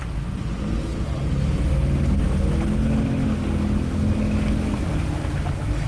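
Engine of a Toyota Land Cruiser rock crawler on oversized mud tires, pulling the truck through mud and rocks; it revs up about one and a half seconds in, then holds steady under load.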